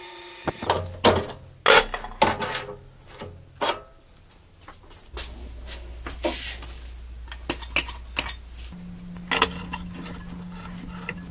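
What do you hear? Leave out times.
Scattered clinks, knocks and scrapes of steel parts and tools being handled on a metal workbench, with a faint low hum in some stretches.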